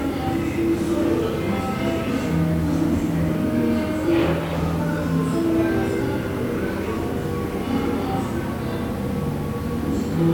Vorkouta, République des Komis, Russie - Hotel Megapolis